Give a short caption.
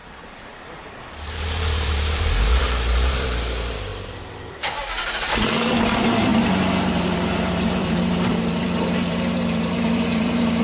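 Sports car engine.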